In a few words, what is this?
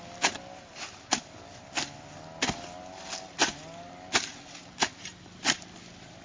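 hoe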